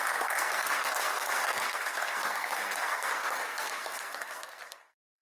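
Audience applauding, a dense patter of many hands clapping, thinning slightly near the end and cut off abruptly about five seconds in.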